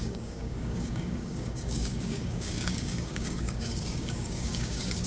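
Steady rush of water at a salon shampoo bowl, with the crinkle of aluminium highlighting foils being pulled out of wet hair.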